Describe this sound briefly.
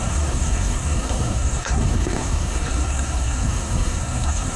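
Water sounds around a plastic sit-on-top kayak on a slow spring run: a few light taps and drips.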